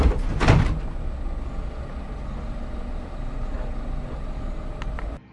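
Two heavy thumps about half a second apart, then a steady low rumble that cuts off suddenly near the end.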